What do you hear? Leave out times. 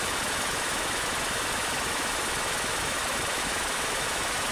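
Loud, steady noise that does not change in pitch, rhythm or level: the masking sound layer of a subliminal track, under which the affirmations are hidden.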